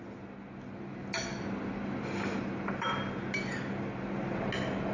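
Metal cutlery clinking against a ceramic plate while eating, four short sharp clinks.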